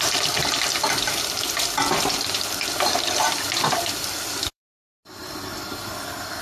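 Breaded chicken nuggets sizzling and crackling in hot sunflower oil while a slotted steel skimmer lifts them out, with sharp pops and clicks. The sound drops out for about half a second a little after halfway, then a steadier, quieter sizzle carries on.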